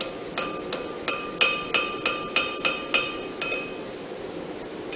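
Hand hammer striking hot steel on an anvil while forging a knife blank: about eleven ringing blows at roughly three a second, then a pause and one more blow near the end.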